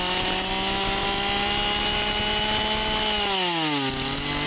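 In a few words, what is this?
brush cutter engine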